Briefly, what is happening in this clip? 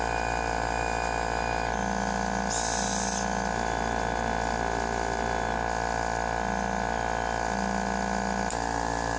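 Homemade pick-and-place machine running.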